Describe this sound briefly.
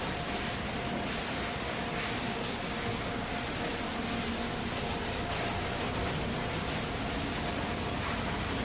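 Garbage-sorting plant machinery running: conveyor belts and their drive motors make a steady mechanical rumble with a faint, constant mid-pitched whine.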